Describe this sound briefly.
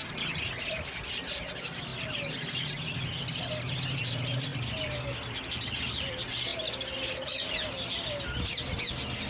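A crowded room of caged pet birds chirping all at once: lovebirds, budgerigars, cockatiels and zebra finches, a dense, unbroken chatter of high tweets with a few sharper calls standing out. A lower call with a rising and falling pitch repeats underneath, over a low steady hum.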